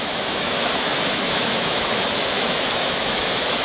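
Whitewater of a river rapid rushing around a kayak, a steady, even rush of churning water.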